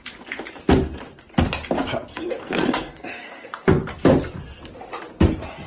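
Hard plastic knocks and clunks as the battery door and battery pack are taken out of an APC Back-UPS XS 1000 and set down on a table, about seven separate knocks spread over a few seconds.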